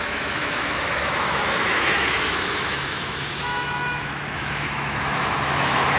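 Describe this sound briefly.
Jet engines (CFM56-7B) of a Scandinavian Airlines Boeing 737-700 on final approach and landing, a loud continuous noise that swells and falls. The noise grows louder again during the rollout.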